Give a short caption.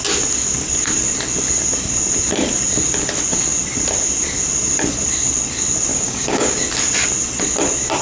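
Small precision screwdriver and tiny screws clicking and tapping against a smartphone's plastic midframe as the screws are fitted, in scattered sharp clicks.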